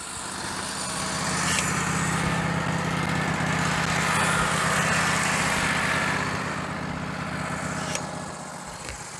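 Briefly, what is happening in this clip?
Wood-Mizer LT15GO sawmill's gas engine idling, its level swelling and falling.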